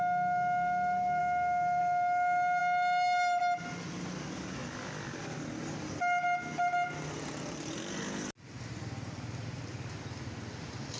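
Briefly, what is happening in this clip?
A curved horn trumpet blown in steady single-pitch blasts: two short toots.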